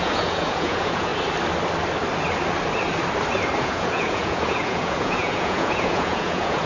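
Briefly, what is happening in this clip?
Waterfall pouring steadily with an even rushing noise, while small birds chirp faintly now and then over it.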